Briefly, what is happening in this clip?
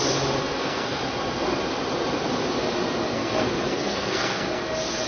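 Keihan 8000 series electric train pulling into an underground station platform. The wheels and running gear rumble and a hum falls in pitch as it slows.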